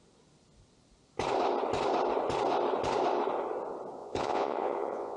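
Five gunshots from another firearm: four about half a second apart, then a fifth about a second later. Each has a long echoing tail.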